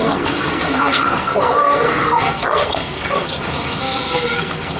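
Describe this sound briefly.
A flock of chickens clucking and calling.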